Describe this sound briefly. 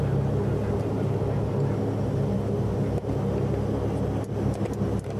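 Saab 340's twin General Electric CT7 turboprop engines running on the ground, heard inside the cockpit as a steady drone with several steady propeller tones.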